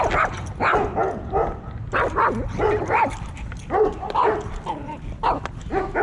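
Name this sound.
dog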